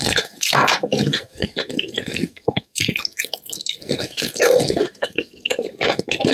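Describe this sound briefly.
Close-miked eating: chewing, wet lip smacks and sucking of spicy boil sauce off the fingers, in many short irregular clicks.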